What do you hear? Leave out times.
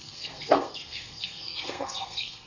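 Clothes being washed by hand in plastic tubs: water splashing and sloshing.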